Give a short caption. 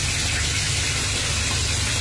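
Tilapia frying in hot oil in a pan: a steady sizzle, with a steady low hum underneath.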